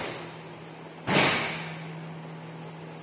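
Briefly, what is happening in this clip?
Cast-iron dumbbells knocking against a steel barbell racked in a squat rack, six knocks about one per rep, with the bar ringing briefly after some of them.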